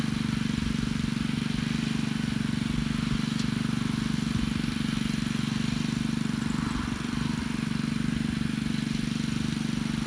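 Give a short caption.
Small gas tiller engine running steadily as it pulls an Earthquake hiller attachment through the soil of a potato row.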